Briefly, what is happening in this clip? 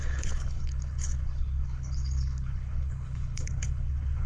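Handling noise while a stuck hook is worked free of a trout: scattered sharp clicks and rustles over a steady low rumble.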